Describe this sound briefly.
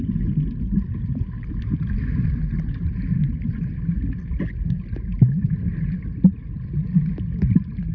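Muffled underwater sound from a camera held below the surface: a low rumble of moving water with scattered sharp clicks and crackles, over a faint steady higher tone.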